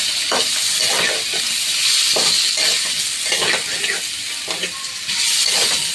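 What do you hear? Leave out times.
Food deep-frying in a wok of hot oil, sizzling steadily as it is stirred.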